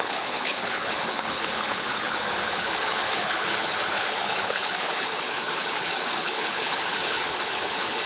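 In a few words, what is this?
car engine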